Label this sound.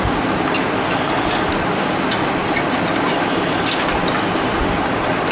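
computer cables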